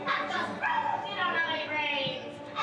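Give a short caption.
Stage actors' voices, loud and high-pitched, delivering lines in a large hall.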